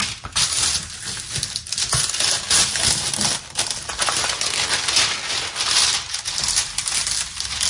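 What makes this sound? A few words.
canvas film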